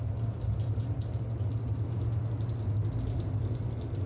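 A steady low hum with a noisy hiss over it, unchanging throughout.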